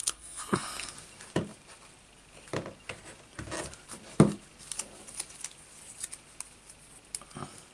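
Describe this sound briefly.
Paper and cardstock being handled: scattered light taps, clicks and short rustles as die-cut card pieces are pressed down and picked up.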